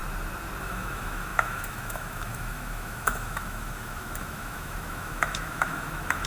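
About half a dozen scattered clicks from a computer keyboard and mouse, over a steady background hiss.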